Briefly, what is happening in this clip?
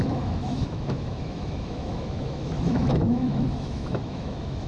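Cat 320 hydraulic excavator's diesel engine running steadily under hydraulic load as its bucket works the slope face.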